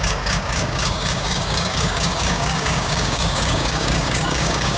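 Crawler tractor's diesel engine running at idle with an even chugging beat.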